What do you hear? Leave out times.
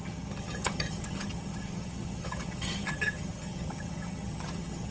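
Steady low hum under scattered light clicks and clinks of small hard objects being handled.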